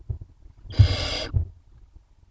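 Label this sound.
barn owl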